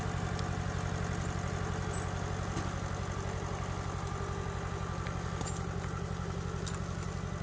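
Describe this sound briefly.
Small Allis-Chalmers tractor engine running steadily under load while dragging logs.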